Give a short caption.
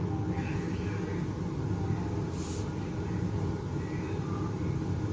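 A steady low hum of room noise.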